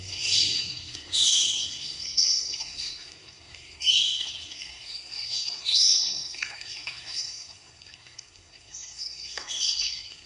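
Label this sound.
frying oil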